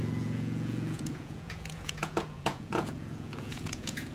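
A plastic cookie cutter pressed into a lump of play dough and handled, giving several sharp clicks and taps in the second half. A low steady hum underneath fades out after about a second.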